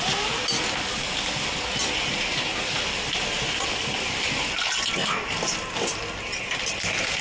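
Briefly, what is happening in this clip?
Dried tube-shaped fryums (nalli) deep-frying in hot oil in a kadhai, sizzling and crackling as they puff up. Short clicks of a spoon against the pan run through it as they are stirred.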